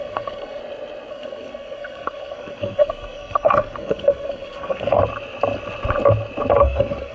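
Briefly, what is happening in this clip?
Underwater noise picked up by a speargun-mounted camera.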